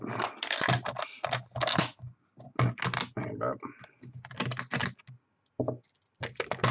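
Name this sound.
metal parts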